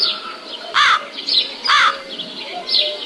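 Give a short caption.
Small birds chirping in short, high calls throughout.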